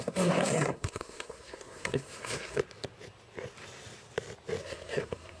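Handling noise from a handheld camera being moved about: a click, two loud rustles about a second apart, then a run of small knocks and taps.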